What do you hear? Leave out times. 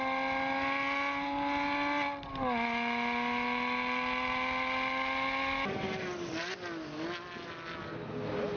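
Porsche Cayman race cars' flat-six engines at racing speed: several cars going by with their pitch sliding up and down.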